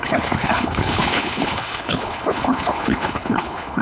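Pigs grunting as they run loose, many short grunts coming in quick, irregular succession.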